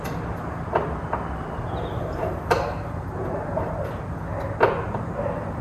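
Scattered light clicks and ticks of a Phillips screwdriver working the screws out of a 1975 International Scout II's interior door panel, about five sharp ticks a second or so apart, over a steady low hum.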